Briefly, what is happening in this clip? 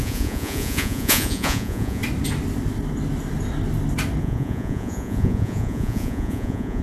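Interior of a light-rail car standing at a stop: a steady low rumble from the car's running equipment.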